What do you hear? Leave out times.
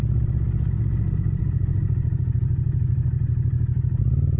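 Yamaha MT-07's 689 cc parallel-twin engine running steadily while riding.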